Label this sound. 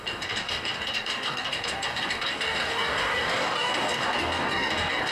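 level crossing bell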